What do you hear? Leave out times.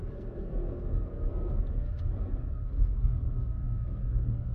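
Toyota RAV4 driving, heard from inside the cabin: a steady low rumble of engine and road noise, with a few faint clicks along the way.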